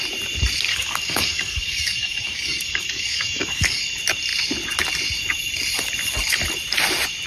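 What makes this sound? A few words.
insects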